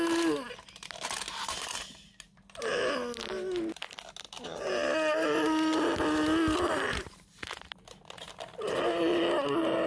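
A person voicing a toy dinosaur: a series of long, drawn-out moaning growls, about four of them with short pauses between. Light handling clicks come from the toy between the calls.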